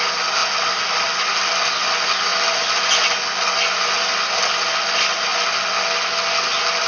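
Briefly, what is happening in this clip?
Drill press running with a 1/4-inch router bit cutting a recess into a plastic yo-yo's face.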